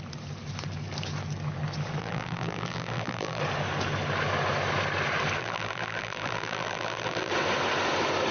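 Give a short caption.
Jeep Grand Cherokee engine pulling through a deep muddy track, with the tyres churning and slopping through mud and water.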